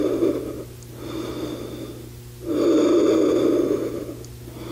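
A woman breathing hard and audibly through a strenuous core exercise. There are two long, louder breaths of about a second and a half each, alternating with quieter ones.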